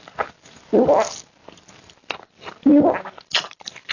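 Close-miked wet eating sounds of a person eating rice and curry by hand: chewing and lip smacks in short clicks, with two louder, longer mouth sounds about a second and three seconds in.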